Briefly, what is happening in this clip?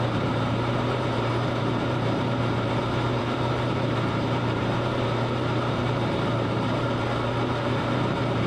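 Metal lathe running steadily with a constant motor and gear hum.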